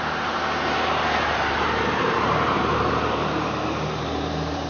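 A passing motor vehicle, its engine and tyre noise swelling to a peak about two seconds in, then fading.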